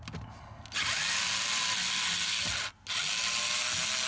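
Cordless driver spinning out the Phillips screws of a lower dash panel, in two bursts of about two seconds each with a short stop between them.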